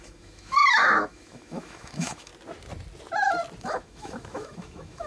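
Puppies whining and yelping: one loud, high cry that falls in pitch about half a second in, then shorter, softer whimpers, with small clicks and rustles around them.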